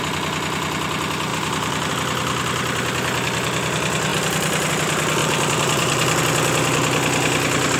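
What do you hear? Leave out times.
Lister diesel engine that powers a ship's anchor windlass, running steadily.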